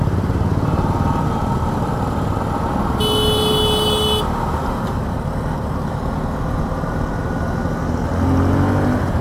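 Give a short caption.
Motorcycle engines running at road speed in traffic, with wind and road noise.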